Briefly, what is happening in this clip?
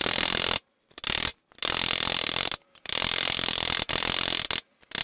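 Light blows of a small 8-ounce hammer on a brick chisel, chasing lines into a steel helmet ocular.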